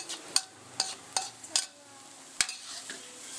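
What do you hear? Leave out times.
Rice noodles stir-frying in a wok: steady sizzling, with a metal spatula scraping and clinking sharply and irregularly against the wok as the noodles are turned and separated.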